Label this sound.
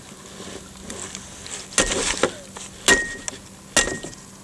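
bat strike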